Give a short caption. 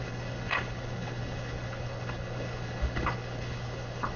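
A few short, sharp clicks and taps, about four, from small metal parts and a tool being handled against a dismantled toggle switch, over a steady low hum.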